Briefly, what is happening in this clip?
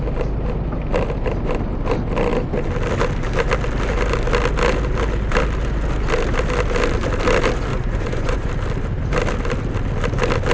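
A two-wheeler riding slowly over rough ground, its tyres crunching and crackling over the surface, with the engine running as a steady low hum underneath.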